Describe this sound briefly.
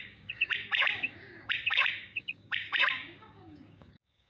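Common quail calling.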